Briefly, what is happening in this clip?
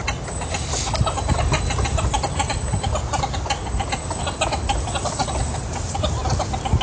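Hens clucking softly and continuously as they forage, short repeated calls over a low rumble.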